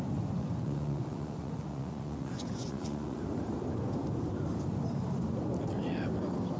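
Steady low rumble of wind on an outdoor microphone, rising and falling, with a few faint distant voices.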